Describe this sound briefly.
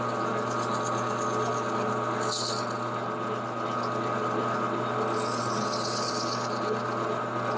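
A metal lathe running with a steady hum while a strip of fine abrasive cloth is held against the spinning camshaft, polishing rust off the lobes and journals.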